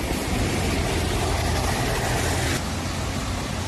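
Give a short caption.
City buses running in street traffic, their engines droning low with road noise.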